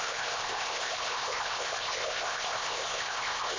Zhonggua River, 埔里鎮成功里 - Brook
Brook, small stream
Zoom H2n Spatial audio
Nantou County, Taiwan, 14 July 2016